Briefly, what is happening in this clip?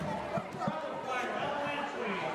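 A crowd of teenagers talking at once, many overlapping voices close by with no single speaker clear.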